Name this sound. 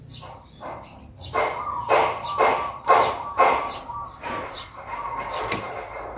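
knife chopping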